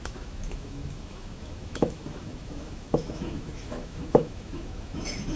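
Sparse, irregular small clicks and taps of a plastic loom hook and rubber loom bands against the metal tines of two forks as the bands are hooked and lifted over them, about five clicks in all.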